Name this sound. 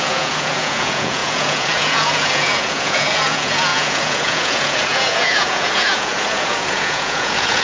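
car engine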